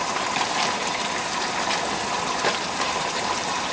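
Tomato stew with chicken drumsticks bubbling at a steady simmer in a pan, a continuous watery hiss with a few sharp clicks, the loudest about three seconds in.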